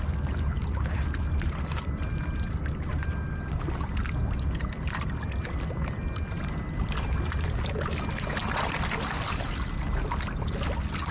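Wind rumbling on the microphone over small waves lapping and sloshing against a stony shore. Hands work in the shallows, with louder splashing from about seven and a half seconds in as a bass is released into the water.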